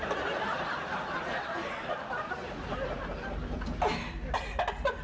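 Laughter: a dense stretch of choppy laughing, with a low rumble coming in about two and a half seconds in.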